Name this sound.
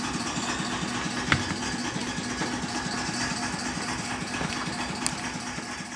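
engine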